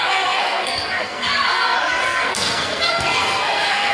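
Volleyball rally in a gym: several voices calling out over one another, with thuds of the ball being struck and bouncing, echoing in the hall.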